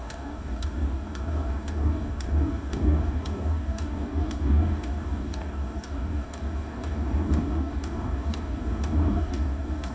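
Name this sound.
diesel air heater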